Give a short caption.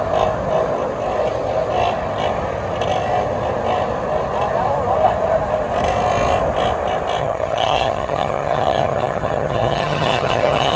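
Small motorcycle engines running at speed, their pitch wavering up and down as a rider holds a wheelie among other motorcycles on the road.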